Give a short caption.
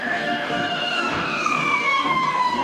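Ambulance siren sounding.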